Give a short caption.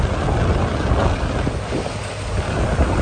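Twelve-wheel dump truck's diesel engine running hard to raise the tipper bed while a load of gravel slides out and pours onto a pile in a steady rush. A continuous low rumble, with wind buffeting the microphone.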